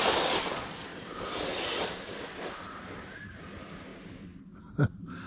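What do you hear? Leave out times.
Kraton XL RC truck driving in wet snow. The electric motor whines, rising and falling in pitch as the throttle is worked, over a hiss of tires churning the snow.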